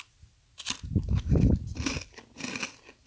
Sound effects > Human sounds and actions
Eating cookie 01
biscuit, chewing, cookie, crunch, eat, eating, food, munch, snack